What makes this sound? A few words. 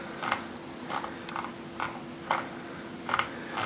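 computer clicks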